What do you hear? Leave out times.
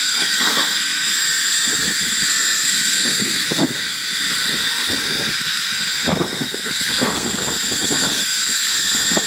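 Small electric oil transfer pump running with a steady high whine while it pumps gearbox oil back into the gearbox.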